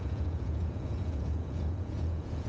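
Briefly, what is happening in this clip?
An ATV engine running at a steady, low drone as the quad rides along a muddy trail.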